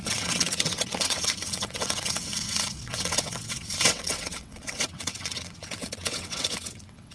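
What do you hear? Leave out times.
Truck engine running out of sight.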